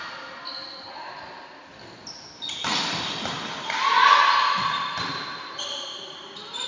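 Volleyball rally in a large echoing sports hall: the ball struck with sharp smacks, the loudest about two and a half seconds in, shoes squeaking on the court floor, and a player's loud shout a little after.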